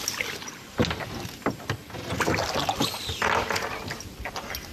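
Water splashing and sloshing with a few irregular knocks, the loudest about three and a half seconds in.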